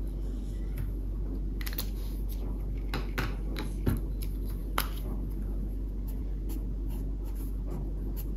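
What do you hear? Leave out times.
Drawing on paper. Scattered light strokes of a marker come first.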